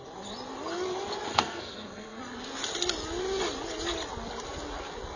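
Electric motor and gear whine of an Austar SCX10 II clone RC rock crawler, rising and falling in pitch as the throttle is worked over rocks, with one sharp click a little after a second in.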